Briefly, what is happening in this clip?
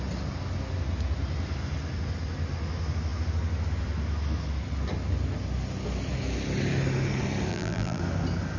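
Laden diesel dump truck driving slowly along a dirt track.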